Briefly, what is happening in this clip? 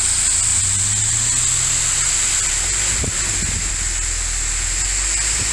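Steady rush of a waterfall pouring down a rock face, with the low hum of car engines passing on the road.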